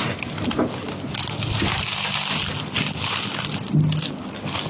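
Dry leaves and plant litter crackling and crunching close to the microphone, with scattered sharp clicks, loudest around the middle.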